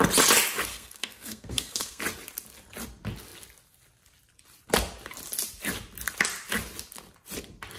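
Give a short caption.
Hands squishing, pressing and poking a large mass of thick clay-mixed slime, its trapped air popping and crackling in quick wet clicks. It comes in three stretches of squeezing with short quieter pauses between.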